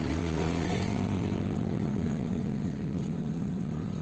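A motor vehicle's engine running steadily close by, loudest at first and slowly fading.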